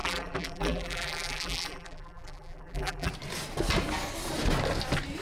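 A key unlocking a metal post office parcel locker, then a cardboard package rubbing and scraping against the compartment as it is pulled out, with a string of short clicks and knocks.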